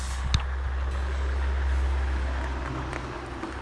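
Low rumble of a road vehicle passing, swelling to a peak about halfway through and fading away. A single sharp click comes just after the start.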